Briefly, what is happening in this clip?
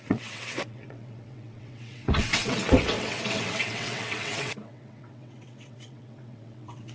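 Thin plastic produce bags crinkling and rustling as vegetables are pulled out of them, with light knocks of potatoes and a carrot set down on the counter.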